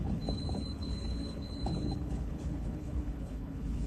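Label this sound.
gas pump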